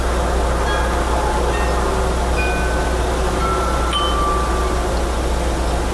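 Chimes ringing, single clear notes at different pitches about one or two a second, with one struck a little sharper about four seconds in, over a steady low hum.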